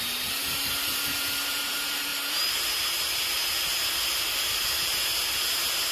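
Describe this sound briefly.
Electric drill spinning a paint-mixing paddle in a can of varnish, mixing in wood stain.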